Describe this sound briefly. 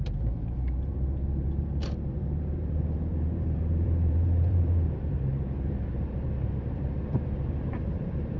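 A car driving.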